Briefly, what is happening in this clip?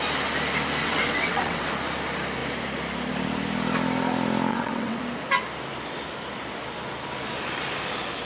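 Heavy diesel trucks and motorcycles passing on a busy road, the traffic swelling as vehicles go by, with a horn sounding briefly and a single sharp click.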